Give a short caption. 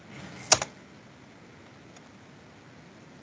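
Computer keyboard typing in short bursts of keystrokes.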